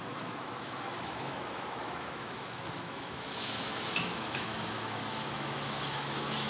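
Plastic housing of a round LED surface ceiling light rubbing against its mounting base as it is twisted into place. In the second half there is a rising scrape and a few sharp plastic clicks.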